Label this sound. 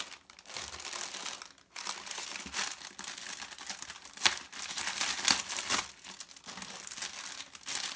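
plastic packaging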